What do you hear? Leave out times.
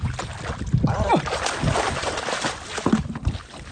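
Shallow muddy water splashing and sloshing with many short irregular splashes as hands and bare feet grope through it.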